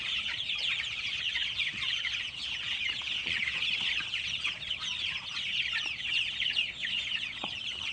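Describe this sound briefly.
Dense, continuous peeping of a large flock of meat-bird chicks, many high chirps overlapping into a steady chorus. A few sharp clicks stand out.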